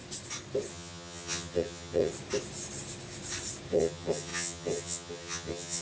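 Marker pen writing on a whiteboard: faint, short squeaks and scratches of the tip at irregular intervals.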